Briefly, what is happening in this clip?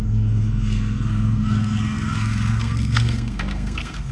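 Wind buffeting the microphone.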